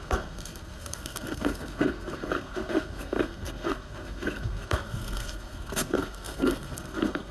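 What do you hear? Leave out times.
Crunching and chewing of a chunk of chalk.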